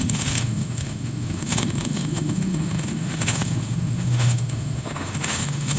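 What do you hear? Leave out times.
Thin plastic grafting tape crinkling and rustling in irregular bursts as it is handled, stretched and wrapped around a seedling's graft. A steady faint high whine runs behind it.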